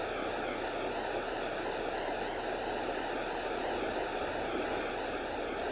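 Steady, even rushing of flowing river water, with no single event standing out.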